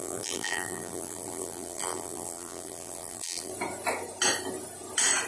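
Light metal clicks and clinks of steel snap ring pliers and a snap ring against the steel direct clutch drum in its spring compressor, as the snap ring is worked into place. About seven short, sharp clicks come spread unevenly through the quiet.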